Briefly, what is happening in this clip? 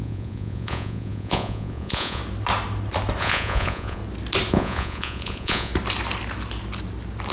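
Clear slime packed with beads and glitter being squeezed and kneaded by hand, giving runs of sharp crackling pops with a couple of short pauses in between.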